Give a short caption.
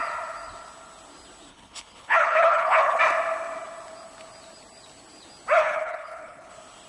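West Siberian laikas bay-barking at a moose they have found and are holding.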